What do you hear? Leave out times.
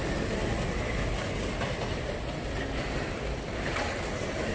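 Steady low rumble and hiss of street background noise.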